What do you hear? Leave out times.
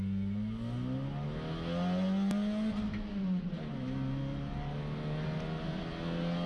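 Race car engine heard from inside the cabin, accelerating hard up a hill climb.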